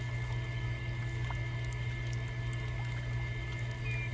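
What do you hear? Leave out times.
Small electric motor driving the rollers of a miniature sugarcane juicer, a steady whine.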